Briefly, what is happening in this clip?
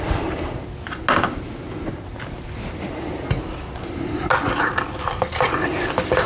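A few handling knocks from a plastic jug.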